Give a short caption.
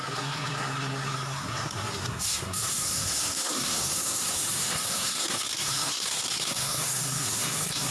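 An engine running steadily, with scattered metal clicks and knocks from hand tools.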